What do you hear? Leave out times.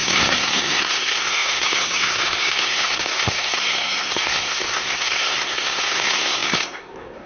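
Gasless flux-cored MIG welding arc from a Qingshui MIG200i welder, crackling steadily in two runs.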